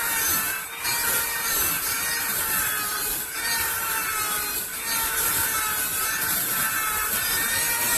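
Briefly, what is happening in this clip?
Dremel MultiPro single-speed rotary tool running with a steady whine that wavers slightly in pitch. Its bit grinds around the inside of a PVC pipe connector with a rasping scrape, smoothing down an inner lip.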